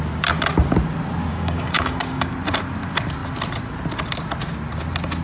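Small hex key clicking and tapping in a screw head against a plastic bumper as a screw is turned in by hand: an irregular run of small clicks, the loudest about half a second and two seconds in.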